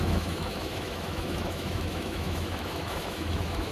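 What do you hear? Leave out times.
International Harvester 321 combine harvester driving along a gravel track, its engine and machinery giving a steady, loud low drone, heard from the driver's platform.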